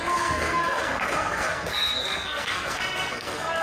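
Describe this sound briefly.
Volleyball rally in a school gym: the ball is served and struck back and forth with sharp slaps, while players and spectators call out, all echoing in the large hall.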